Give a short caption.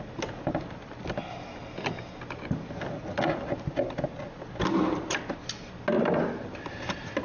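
Needle-nose pliers and fingers pulling insulated spade connectors off the terminals of an electrical switch. Scattered small clicks and scrapes of metal and plastic.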